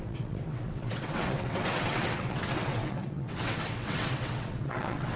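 Plastic shopping bags rustling and crinkling in irregular bursts as items are rummaged through and pulled out.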